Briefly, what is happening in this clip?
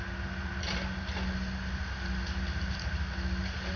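John Deere mini excavator's diesel engine running steadily under hydraulic load while it tears apart a mobile home.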